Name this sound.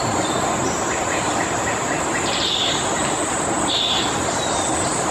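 bird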